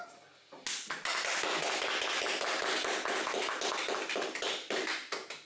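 Small audience applauding: a burst of clapping starts about half a second in and thins out near the end.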